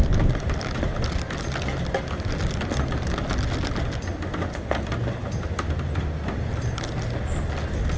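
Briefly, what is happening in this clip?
Steady rain with single drops tapping close by, over a low rumble of gusting wind.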